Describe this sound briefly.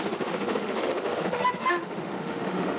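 Steam tank locomotive working a train of coaches past, its exhaust loud and busy. After a sudden cut it is much quieter, with a few knocks.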